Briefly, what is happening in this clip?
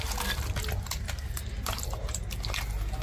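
A hand squeezing and turning tongue fish pieces in thick, wet masala paste in a bowl: irregular wet squelches and small sticky clicks.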